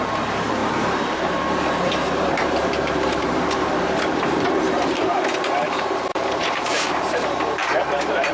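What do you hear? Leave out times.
The B-24 Liberator's Pratt & Whitney R-1830 radial engines running.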